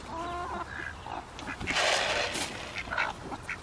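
A flock of chickens clucking and calling while feed is tossed to them, with a brief rustling burst about two seconds in.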